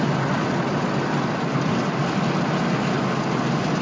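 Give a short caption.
Road and engine noise inside a moving car's cabin.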